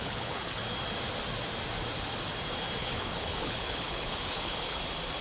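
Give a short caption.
Steady rush of wind and engine noise through the open paratroop door of a C-17 Globemaster in flight, with a faint high whine held above it.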